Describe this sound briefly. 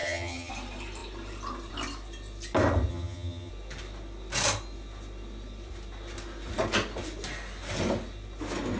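Water poured from a jug into a glass, the pitch rising as the glass fills.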